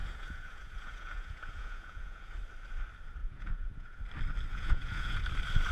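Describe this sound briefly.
Skis sliding and scraping over packed snow during a downhill run, heard through a chest-mounted action camera, with a rush of wind on the microphone; the noise swells and fades.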